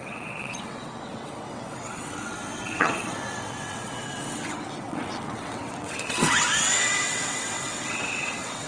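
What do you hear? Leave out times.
Electric motor and propeller of a battery-powered radio-controlled model plane whining overhead, its pitch sliding up and down with throttle and passes.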